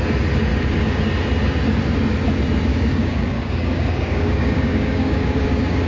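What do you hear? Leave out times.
A heavy engine running steadily with a low, even hum.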